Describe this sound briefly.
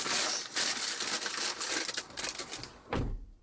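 Rustling and crunching as someone climbs out of a car.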